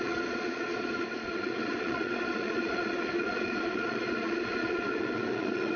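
Iron ore train's steel ore wagons rolling past: a steady, loud rumble of wheels on the rails with a few held whining tones over it.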